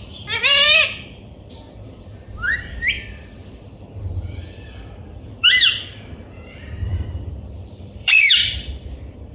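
Caged rose-ringed parakeet (Indian ringneck) giving four short calls a couple of seconds apart, each gliding in pitch; the last, near the end, is the loudest.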